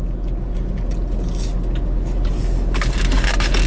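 Close-up chewing of waffle fries, a dense soft crunching over a steady low hum. Near the end come sharper rustles and clicks as a paper food tray and a drink cup are handled.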